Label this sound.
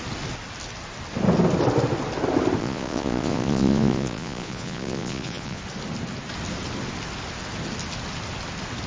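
thunderstorm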